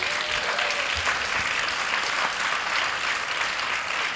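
Audience applauding: many people clapping at once, a dense, steady clapping.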